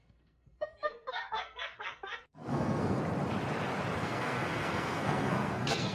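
Breaking sea waves and surf, a loud steady rushing noise that starts suddenly about two seconds in, likely with wind on the microphone. Before it, a short run of rapid pitched pulses.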